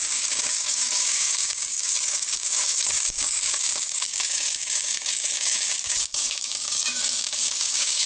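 Rack of lamb searing in hot fat in an enamelled cast-iron casserole: a steady high sizzle with fine crackling.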